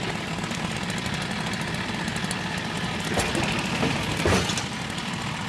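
Tractor engine running steadily to drive a forestry cable winch on a felled log, with a short loud knock about four seconds in.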